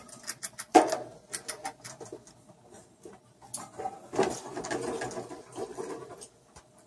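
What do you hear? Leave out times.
Pet rats moving about a white wire cage: scattered clicks and rattles of the bars.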